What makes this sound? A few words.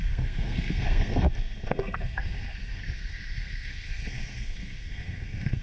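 underwater camera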